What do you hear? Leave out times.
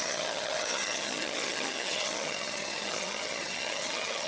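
Electric hand mixer running steadily, its beaters churning a block of cream cheese in a glass bowl to soften it. A continuous motor whine that wavers slightly in pitch.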